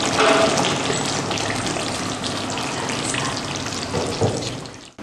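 Thick brinjal curry gravy sizzling and popping as it cooks in a steel kadai, with many small crackling ticks. The sound fades near the end and then cuts off abruptly.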